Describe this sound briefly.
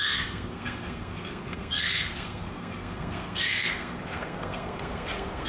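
An orphaned black downy chick peeping.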